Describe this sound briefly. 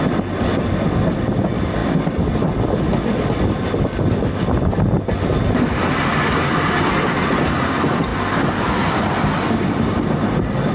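Heritage steam train running along the line, heard from an open carriage window: a steady rumble and rattle of carriage wheels on the track.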